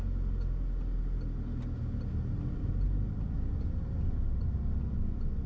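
Cabin noise of a Citroën car on the move: a steady low engine and road rumble heard from inside.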